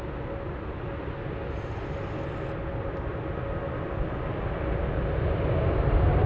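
Airliner jet engines running at taxi power: a steady low rumble that grows louder over the last two seconds or so, with a faint rising whine.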